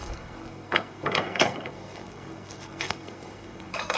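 Metal lathe work: a few short metallic scraping and clattering bursts as a part's corner is broken, over the lathe's steady low hum.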